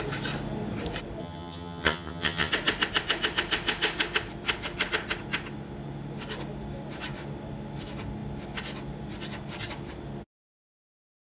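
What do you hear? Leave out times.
Kitchen knife chopping tomatoes on a plastic cutting board.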